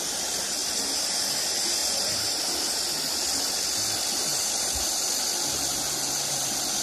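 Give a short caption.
Shallow stream running over a stony bed: a steady rush of water, even throughout.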